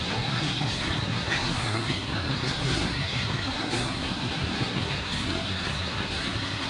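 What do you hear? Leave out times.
Canadian National freight train's double-stack container cars rolling past: a steady low rumble with wheel clatter on the rails and a few brief high wheel squeals.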